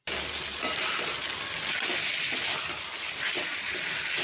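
Potato, kohlrabi and pea pieces frying in oil and spice paste in a kadhai. A steel spoon stirs and scrapes through them, with a few sharp scrapes, the loudest about two seconds in. The sound begins after a brief dropout.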